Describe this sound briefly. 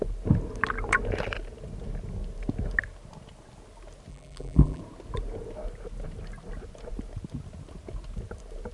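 Underwater sound picked up by a camera on the speargun.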